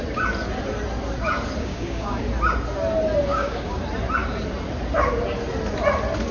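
A dog barking in short, high yips, about one a second, over the chatter of a crowd in a large hall.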